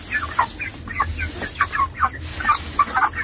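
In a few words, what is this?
straw, chickens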